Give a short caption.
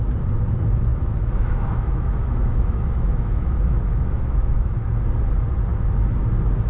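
Steady rumble of a car's engine and tyres on the road, heard from inside the moving car's cabin.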